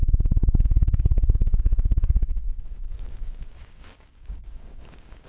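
Hands patting rapidly and evenly on the ears of a binaural dummy-ear microphone: the ASMR 'helicopter' ear-cleaning trigger, a fast, loud, deep thumping rhythm. A little under two and a half seconds in it stops and gives way to softer, irregular rubbing and brushing on the mic ears.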